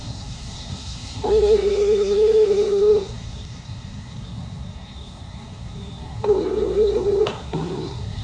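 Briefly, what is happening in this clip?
Telephone ringback tone of an outgoing call.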